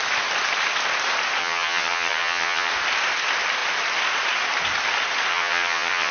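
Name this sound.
applause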